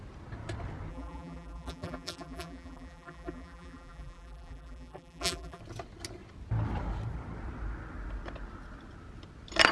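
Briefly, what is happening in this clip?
Small metal tool handling on a planer's cutter drum: a socket wrench turning the blade-clamp bolts.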